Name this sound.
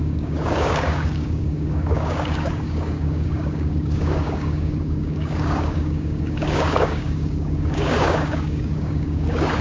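waves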